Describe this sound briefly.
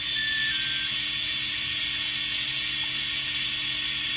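Walkera F210 quadcopter's brushless motors spinning steadily without propellers, a high whine that holds its pitch.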